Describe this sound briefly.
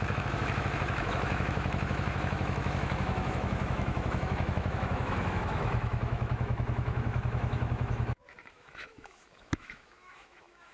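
Ursus C330 tractor's two-cylinder diesel engine running as the tractor drives, a loud, even, fast exhaust chug heard close to the exhaust stack.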